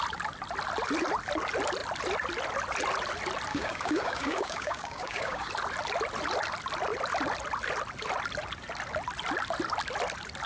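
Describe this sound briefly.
Small wind-driven lake waves lapping and gurgling. It is faint.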